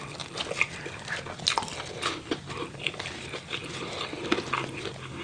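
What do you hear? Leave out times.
Close-miked eating sounds of fried chicken fingers and crinkle-cut fries: continuous crunchy bites and chewing, with frequent sharp crunches.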